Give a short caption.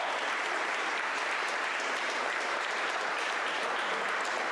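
Audience and performers applauding, with steady dense clapping throughout.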